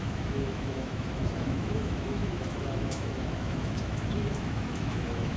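Rain from a thunderstorm falling steadily, with sharp drops tapping close by now and then.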